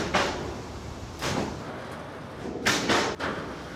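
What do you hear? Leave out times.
Pickup trucks being loaded into an autorack rail car over steel ramp plates.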